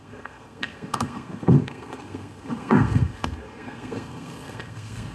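Handling knocks on a car door. A few light clicks come first, then two heavier thumps about a second apart near the middle, the second the louder.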